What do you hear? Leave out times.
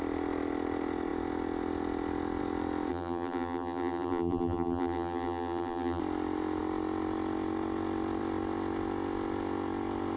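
Yamaha XT dual-sport motorcycle engine running steadily as the bike rolls easily along a loose gravel road.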